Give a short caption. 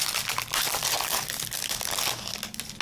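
Clear cellophane shrink wrap being torn and peeled off a plastic CD jewel case, crinkling densely with short pauses.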